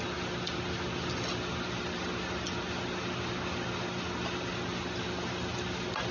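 A steady low mechanical hum with a faint hiss. Two sharp knocks, close together near the end, are the loudest sounds.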